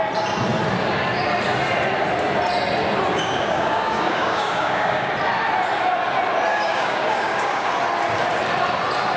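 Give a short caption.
Basketball being dribbled on a hardwood gym floor, with short high-pitched sneaker squeaks, over steady crowd chatter echoing in the gymnasium.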